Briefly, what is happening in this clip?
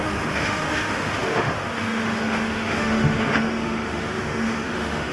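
Mini excavator's diesel engine running steadily as the boom and bucket are worked.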